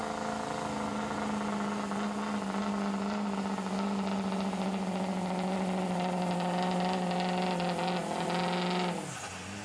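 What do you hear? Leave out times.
Ford Super Duty diesel pickup pulling a weight-transfer sled at full throttle.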